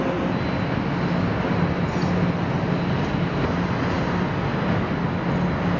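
Steady engine-assembly-line machinery noise: a constant hum with a low drone, and a few light metal clinks near the end.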